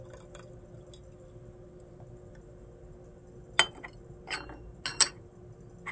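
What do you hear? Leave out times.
Teaware being handled during a gongfu tea session. A faint trickle of tea dripping comes first.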